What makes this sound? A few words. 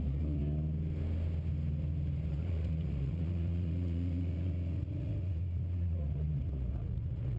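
car engine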